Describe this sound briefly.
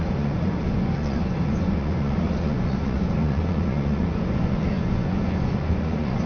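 Highway coach running at steady speed, heard from inside the passenger cabin: a constant low engine and road drone with a faint high whine above it that slowly falls in pitch.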